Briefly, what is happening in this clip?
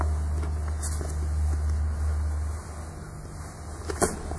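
Two grapplers in heavy cotton gis shifting on foam mats.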